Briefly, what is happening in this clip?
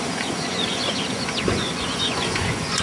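Songbirds singing: many short chirps and trills, faint, over a low rumble.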